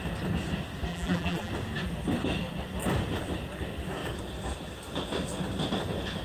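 Seibu 101-series electric train running along the track, heard from the cab: a steady rumble of wheels and motors with irregular clacks as the wheels cross rail joints.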